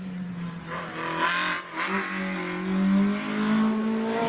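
A small hatchback race car's engine revving hard as the car approaches and passes close by. Its pitch climbs, dips briefly about one and a half seconds in, then climbs again, and it is loudest about two and a half seconds in as the car goes past.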